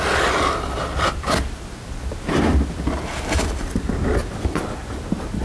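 Cardboard headphone box being opened and handled: the flap and packaging slide and rustle, with scattered light taps and clicks.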